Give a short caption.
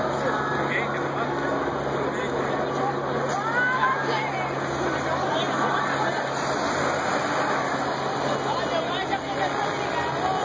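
Crowd of people talking over one another in the street, with a steady low engine hum from buses and traffic beneath.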